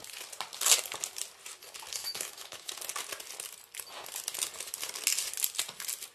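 Paper crinkling and rustling in irregular bursts as a sheet of die-cut craft paper is handled on a table, with a louder crackle about half a second in.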